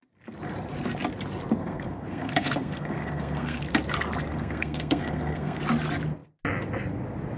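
Water splashing and sloshing in a large aluminium stockpot as a hand stirs the soaking deer corn, with many small splashes and a steady low hum underneath; it cuts off suddenly near the end.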